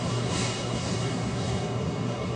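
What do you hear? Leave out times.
Spatula scraping and tapping against a black frying pan as beef chunks and tomatoes are stirred.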